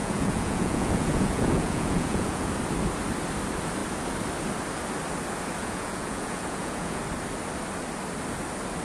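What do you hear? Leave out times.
Floodwater of a river that has burst its banks, rushing over a washed-out road.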